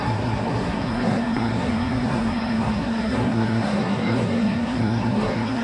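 Tank on parade running, a steady rumble with a constant low hum.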